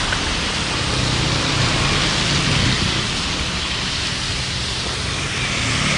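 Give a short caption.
Road traffic passing on a wet road, a steady hiss of tyres on water with engine hum.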